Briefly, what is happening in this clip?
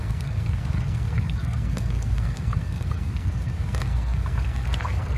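Water trickling and splashing in a shallow paddy channel over a steady low rumble.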